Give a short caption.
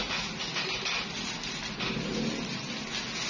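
Clear plastic wrapping crinkling and rustling as it is handled and pulled open, an irregular crackle with sharper crackles now and then.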